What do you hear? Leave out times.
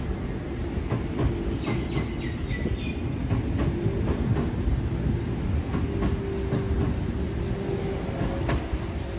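Sydney Trains Oscar (H set) electric train moving along the platform: a steady low rumble and motor hum, with repeated clicking from the wheels over the rail.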